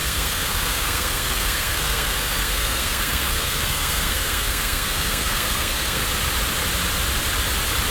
dresden, albertplatz, fountain at tram station
big classical fountain, with water circle to the centre
soundmap d: social ambiences/ in & outdoor topographic field recordings
16 June 2009, ~14:00